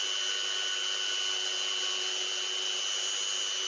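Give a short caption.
Handheld rotary tool with a small milling bit running at constant high speed, cutting along a traced outline in a wooden board. It gives a steady high whine that does not change in pitch.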